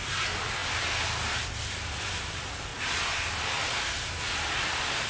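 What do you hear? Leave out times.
Kitchen tap running into a sink while a basin is rinsed out, with a few knocks of the basin against the sink.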